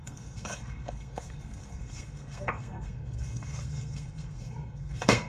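A spatula scraping and tapping against a pan as thick besan halwa is stirred, a run of faint clicks over a low steady hum. Near the end comes a loud, sudden noise.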